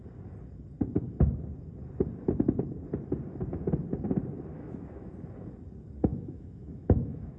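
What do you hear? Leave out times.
Aerial fireworks shells bursting.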